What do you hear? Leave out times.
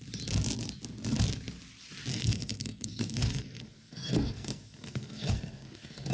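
Stone rotary hand quern turned by hand, grinding dried acorns into flour.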